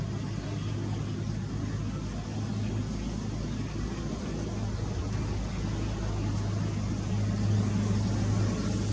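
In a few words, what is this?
engine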